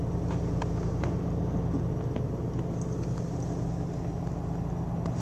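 Chrysler Ypsilon's 1.2-litre four-cylinder petrol engine idling steadily, heard from inside the cabin as a low hum, with a few light clicks and one sharper click just before the end.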